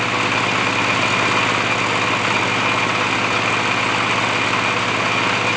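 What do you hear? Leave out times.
Silage baler-wrapper running steadily, driven by its engine while the wrapper turns the bale in stretch film.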